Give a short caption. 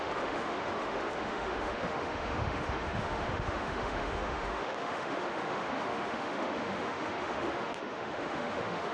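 Fast-flowing mountain stream rushing steadily, with a few sharp snaps from a wood campfire.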